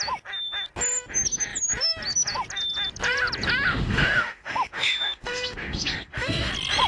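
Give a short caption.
A soundtrack made from recorded bird calls, chopped and looped into a rhythm: short descending chirps and pitched call notes repeat in a pattern.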